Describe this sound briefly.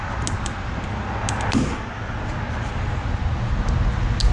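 Crossbar glue-pull dent puller being tightened with a wrench on a car's sheet-metal roof: scattered light clicks and three sharp snaps.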